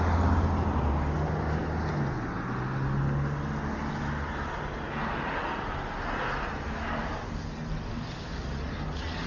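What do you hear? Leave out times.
City street traffic.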